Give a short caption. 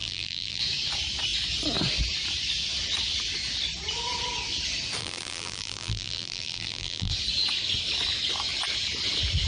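Steady high-pitched drone of forest insects, with a few soft thumps from handling or footsteps.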